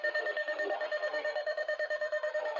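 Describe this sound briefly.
Sangean weather alert radio sounding its alert alarm: a loud, rapidly pulsing beep held at an even pitch.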